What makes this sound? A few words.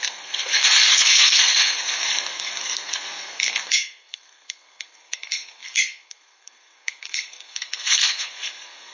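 electric arc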